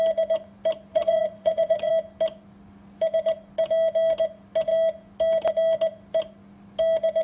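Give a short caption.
Morse code sent on a hand key, heard as a sidetone beep of one steady pitch keyed in dots and dashes, spelling "LETS LEAVE SPACE BETWEEN WORDS" in five groups with clear gaps between the words. Faint clicks of the key go with the keying, over a low steady hum.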